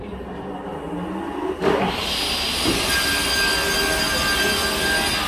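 Vertical panel saw in a DIY store switched on about one and a half seconds in, with a knock as it starts, then its motor and blade running at a steady high whine. A lower steady hum plays underneath from the start.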